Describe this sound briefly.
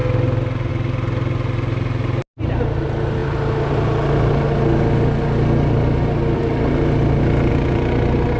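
ATV (quad bike) engine running steadily at cruising speed, with wind noise on the microphone.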